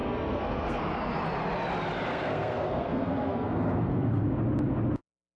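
Formation of military jets flying overhead: a loud rush of jet noise with a whine that falls in pitch as they pass. The sound cuts off suddenly near the end.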